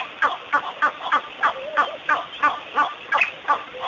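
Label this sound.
animal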